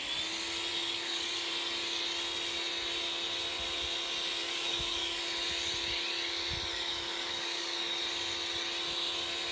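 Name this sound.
pressure washer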